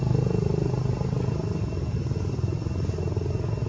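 An engine running with a fast, even low throb that eases slightly after the first second, with a thin steady high tone above it.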